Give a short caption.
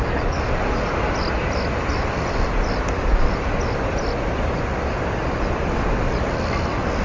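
Steady rumble of a JAL Airbus A350-900's Rolls-Royce Trent XWB engines at taxi idle, with a faint steady whine, as the airliner taxis.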